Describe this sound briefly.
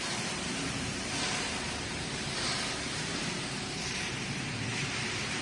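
Dry pet food production line machinery running: a rotating drum and conveyor with their electric motors, making a steady, even machine noise with a faint constant hum.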